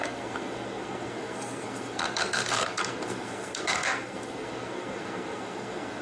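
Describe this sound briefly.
Metal alligator clips on a helping-hands holder clicking and clattering as they are opened and clamped onto a phone logic board.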